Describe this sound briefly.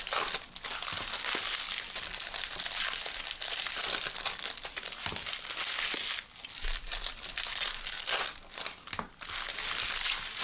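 Foil trading-card pack wrappers being torn open and crinkled by hand, with cards shuffled between the fingers.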